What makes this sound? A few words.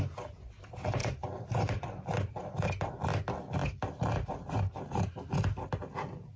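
scissors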